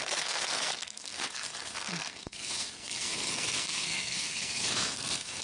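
Clear plastic bags and food wrappers crinkling and rustling as they are handled, in irregular bursts, with one sharp click a little after two seconds in.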